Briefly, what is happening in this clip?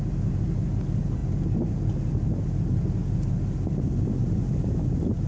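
Wind buffeting the microphone.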